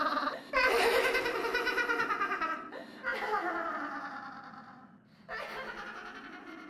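A character's voice laughing in four long bouts with short breaks between them, the laughter growing fainter toward the end.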